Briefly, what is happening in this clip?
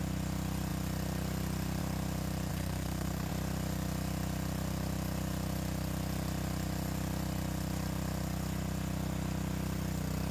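The SuperHandy 20-ton log splitter's 209cc single-cylinder gas engine running steadily at constant speed, driving the splitter's hydraulic pump.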